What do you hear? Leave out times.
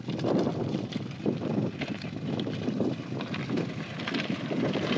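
A 4x4 vehicle driving on a rough dirt track: a steady noise of tyres on stones, with many irregular knocks and rattles.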